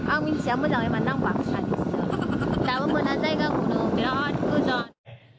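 A voice over the steady rumble of a moving vehicle, cutting off abruptly shortly before the end.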